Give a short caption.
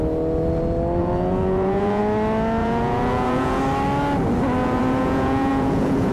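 Sport motorcycle engine under hard acceleration.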